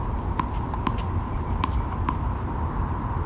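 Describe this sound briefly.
Tennis on an outdoor hard court.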